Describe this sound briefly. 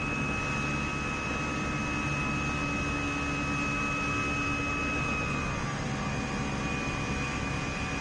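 Steady airflow rush inside a glider cockpit in flight, with steady tones running through it.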